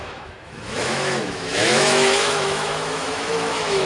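Grave Digger monster truck's supercharged V8 engine revving hard. Its pitch climbs about a second in, holds high, and dips briefly near the end.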